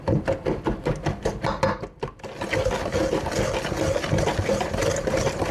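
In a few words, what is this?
whisk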